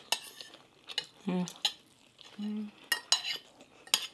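Metal spoons and forks clinking and scraping against ceramic plates and glass bowls during a meal, a scatter of sharp light clicks. Twice, about one and a half seconds in and near the three-second mark, a short hummed voice sound.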